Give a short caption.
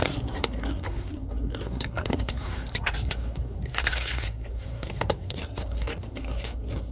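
A person biting into and chewing a street taco close to the microphone: a run of crisp crunching chews.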